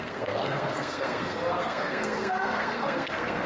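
Background chatter of people talking at a distance, with a sharp click near the end.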